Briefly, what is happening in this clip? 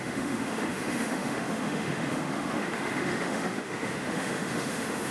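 Florida East Coast Railway intermodal freight cars rolling steadily past close by, a continuous loud rumble with the clickety-clack of wheels over rail joints and a faint steady high tone from the wheels.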